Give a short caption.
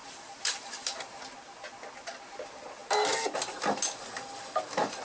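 Scattered, irregular clicks and knocks of handling at a sewing machine as the filled lavender sachet is set under the presser foot.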